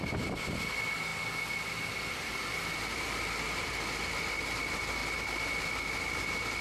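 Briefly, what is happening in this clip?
Trane air-conditioner condensing unit running.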